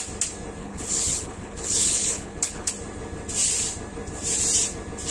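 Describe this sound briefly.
Stick broom sweeping a marble-tiled floor.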